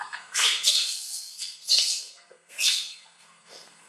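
Baby monkey giving a run of short, high cries, four or five in a few seconds, the last one weaker.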